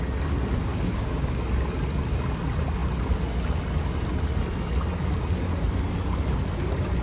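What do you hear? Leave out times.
Jet airliner heard from inside the cabin: a steady rushing noise with a strong low rumble from the engines and airflow.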